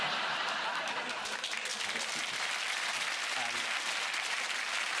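Studio audience applauding: dense, steady clapping that starts just before and holds at an even level throughout, with a few faint voices underneath.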